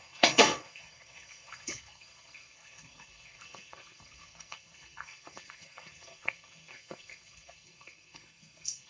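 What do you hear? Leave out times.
Ney pathiri, a flattened rice-flour dough round, deep-frying in hot oil in a steel kadai.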